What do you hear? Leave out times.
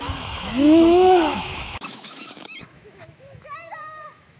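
Excited voices squealing and calling out on sled rides over snow, in several short clips cut together.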